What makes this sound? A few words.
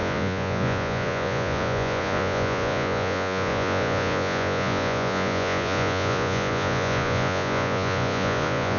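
engine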